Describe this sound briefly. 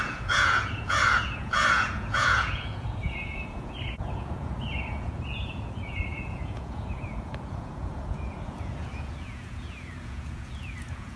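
Crow cawing.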